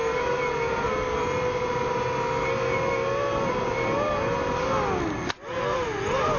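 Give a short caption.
Electric motors and propellers of a multirotor FPV drone, heard from its onboard camera: a steady whine from several motors at slightly different speeds, the pitch wavering with the throttle.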